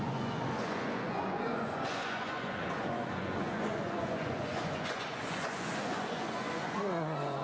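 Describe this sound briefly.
Ice hockey game in play: overlapping voices of spectators and players calling and shouting throughout, with thuds and slams of puck, sticks and bodies against the boards.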